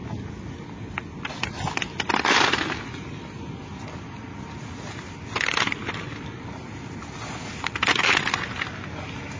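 Olive rake on a long pole combing through olive branches: three bursts of rustling leaves and twigs about three seconds apart as olives are knocked down.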